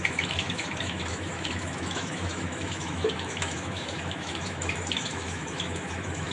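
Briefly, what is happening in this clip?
Mustard oil heating in a metal wok with a dried red chilli and bay leaves, sizzling steadily.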